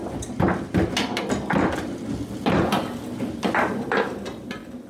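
Foosball table in play: the ball being struck by the plastic figures and the rods being spun and jerked, giving sharp knocks and clacks at irregular intervals, fewer near the end.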